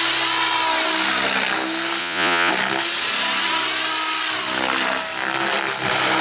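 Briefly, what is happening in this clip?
Electric Mikado Logo 700 radio-controlled helicopter in flight: a steady motor and rotor whine with whooshing blade noise that swells and fades as it moves around. It gets louder in several passes.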